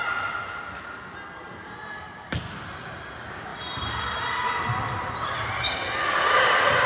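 A volleyball struck sharply once, about two and a half seconds in, in a large echoing gym, with players' and spectators' voices swelling toward the end.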